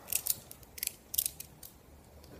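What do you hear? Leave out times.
Small magnetic balls clicking and snapping against each other as they are pressed into a ball shape: faint, sharp, irregular clicks, sometimes several in quick succession.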